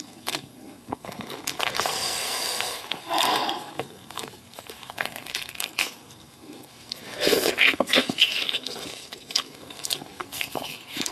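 Boiled crawfish being cracked and peeled by gloved hands: crisp snaps, crackles and tearing of the shells, loudest in a cluster of snaps about seven and a half seconds in.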